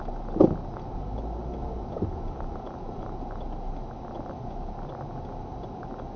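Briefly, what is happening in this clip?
Steady engine and road hum inside a car's cabin as it creeps along slowly, with scattered light clicks and knocks.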